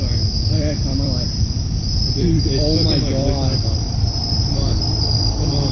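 Crickets chirping in a steady high trill over a low background rumble.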